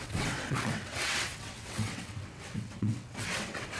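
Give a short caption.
Knife sawing through a foam swimming-pool noodle in many back-and-forth strokes, the foam rubbing against the blade.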